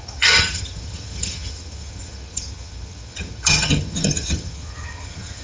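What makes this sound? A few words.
wall bracket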